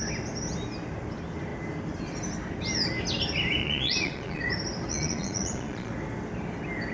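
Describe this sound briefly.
Several birds chirping and calling in bursts of short high notes and trills, over a steady background hiss.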